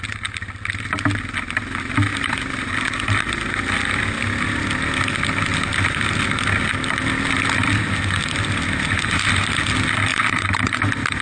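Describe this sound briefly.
Four-wheeler ATV engine running under throttle, its pitch rising and falling as the rider speeds up and eases off, with water splashing up from the tyres through puddles and wind buffeting the microphone.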